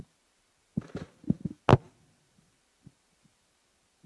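Microphone handling noise: a string of short low thumps and knocks as a microphone is picked up and passed along, clustered in the first two seconds with the loudest near the two-second mark, then two faint knocks.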